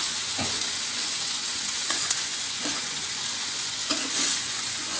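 Metal spatula stirring poha (flattened rice with capsicum and tomato) in a non-stick kadai, scraping the pan in several short strokes over a steady light sizzle of the frying mixture.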